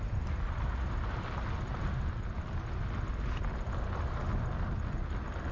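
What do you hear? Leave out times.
Wind buffeting the microphone and bike tyres rolling over a dirt road while riding: a steady low rumble with scattered small ticks.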